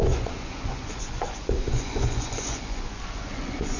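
Marker pen writing on a whiteboard: a run of short, faint strokes as a word is written out.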